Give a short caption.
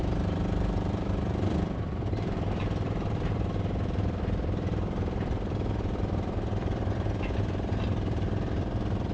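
A fishing boat's engine running steadily with a low, rhythmic knock.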